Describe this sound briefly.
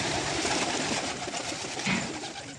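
A flock of domestic pigeons flushed into flight, many wings flapping and clattering at once, with pigeons cooing among them.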